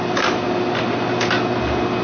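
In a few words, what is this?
computer keyboard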